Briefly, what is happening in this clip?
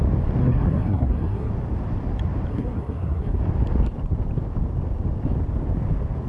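Wind buffeting the microphone of a camera riding on a high-altitude balloon flight: a low rumble that swells and eases several times, with a few faint ticks.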